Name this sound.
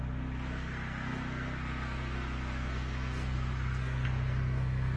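engine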